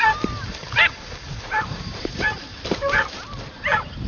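Dog barking and yipping in a repeated string of short, high barks, about one or two a second.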